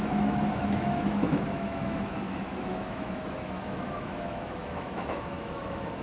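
Toyo Denki late-type GTO VVVF inverter of a Chiba New Town Railway 9100 series train, heard from inside the car over the running noise. Its whine falls slowly in pitch as the train slows toward a station.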